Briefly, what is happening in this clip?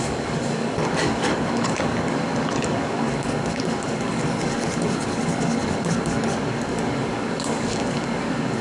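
A metal fork stirring and scraping a wet mentaiko-and-mayonnaise mixture in a small ceramic bowl, with light clinks of the fork against the bowl.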